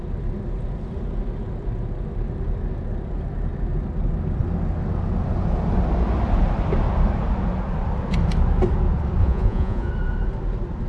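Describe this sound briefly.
Cycling heard through a GoPro's microphone: steady wind rumble and road noise.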